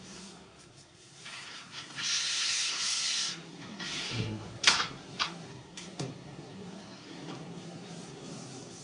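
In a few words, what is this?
carrom board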